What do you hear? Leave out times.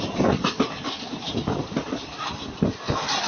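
Train running on the rails, heard from on board.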